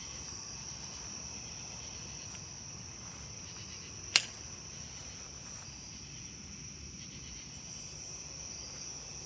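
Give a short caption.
Steady high-pitched chorus of night insects such as crickets.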